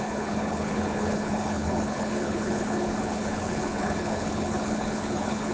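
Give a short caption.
Trolleybus running, heard from inside the passenger cabin.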